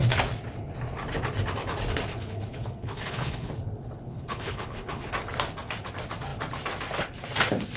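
Pattern paper rubbing and scratching against a work surface, with a pencil or tracing tool stroking across it in irregular scrapes and a few sharper rustles.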